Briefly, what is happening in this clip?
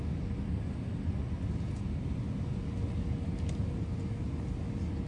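Airbus A319 landing, heard inside the cabin over the wing. A steady engine hum with a faint high tone on final approach.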